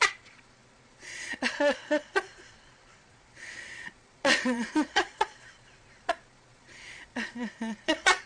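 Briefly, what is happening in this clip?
A woman laughing uncontrollably in about six bouts, each a fast run of ha-ha pulses, with short breaks for breath between them.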